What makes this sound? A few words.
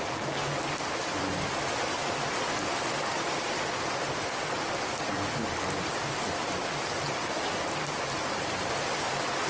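rain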